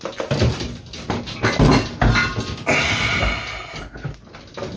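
Metal parts of a CNC router knocking and scraping as a metal plate is handled and shifted into place on the gantry, with the loudest knock about two seconds in and a short scrape a second later.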